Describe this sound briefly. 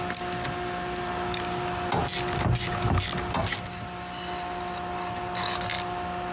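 Long steel through-bolts being drawn out of an electric sprayer pump's housing and handled, with clinks and clicks of metal on metal.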